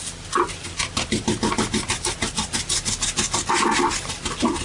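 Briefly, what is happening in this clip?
Dry paintbrush bristles scrubbing and dabbing over gold leaf laid on a twisted metal piece and the wooden bench, brushing off the loose leaf.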